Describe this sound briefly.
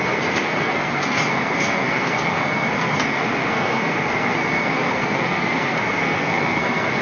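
Steady cabin noise of a Boeing 777-300ER airliner in flight: an even rush of air and engine noise that does not change.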